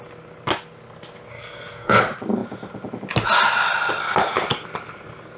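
Tarot cards being handled: a few sharp clicks and taps of cards against each other and the table, the loudest about two seconds in, with a longer rustle of cards in the middle.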